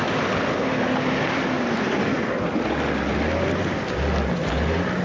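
Off-road 4x4's engine running under load as it climbs a muddy forest slope, deepening from about halfway through.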